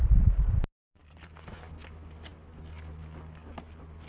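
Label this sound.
bighorn sheep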